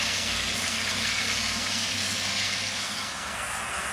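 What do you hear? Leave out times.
John Deere 9530 articulated tractor's six-cylinder diesel running steadily under heavy load while pulling a cultivator through stubble, with the hiss and rattle of the discs and tines working dry soil.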